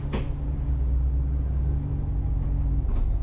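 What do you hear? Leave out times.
Alexander Dennis Enviro400 double-decker bus heard from inside the cabin as it drives in town: the engine drones and rises in pitch before dropping back at a gear change.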